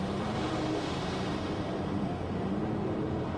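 Jet ski engine running at speed as the craft passes close by, with the rush of its spray. Loudest about half a second in, then easing as it moves away.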